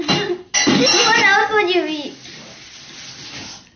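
A child's voice in a loud, wordless outburst. It starts sharply about a second in and wavers up and down in pitch for over a second, then trails off into a breathy hiss.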